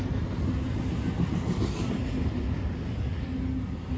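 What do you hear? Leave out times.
Double-stack intermodal well cars rolling past close by.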